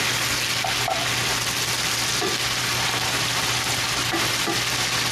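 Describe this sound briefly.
Shrimp and sliced onions sizzling steadily in a cast-iron skillet while being stirred with a wooden spoon, which knocks against the pan a few times.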